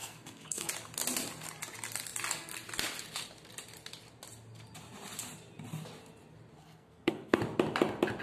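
Plastic seal crackling and clicking as it is peeled off the lid of a whey protein tub, the tub being opened. The handling comes in bursts, thickest at the start and again about seven and a half seconds in.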